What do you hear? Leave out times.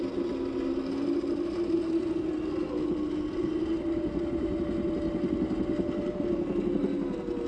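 Electric drift cart's motor whining steadily as it drives over a tiled floor, its pitch rising and falling with speed.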